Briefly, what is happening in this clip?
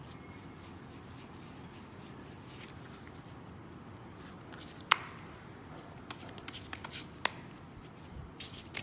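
A deck of playing cards being shuffled and handled by hand.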